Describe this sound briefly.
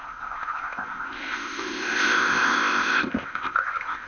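Scuba diver breathing underwater through a regulator: a steady hissing inhale.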